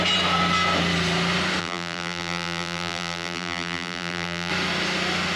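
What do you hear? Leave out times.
Tracked excavator's diesel engine running steadily under work.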